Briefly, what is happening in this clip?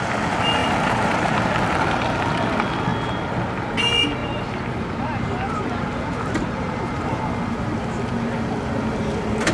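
Street ambience of a crowd of onlookers chatting as vintage trolleybuses roll slowly past.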